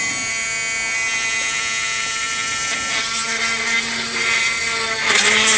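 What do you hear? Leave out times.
Small handheld rotary tool spinning a 1 mm drill bit with a steady high whine while drilling into hard plastic.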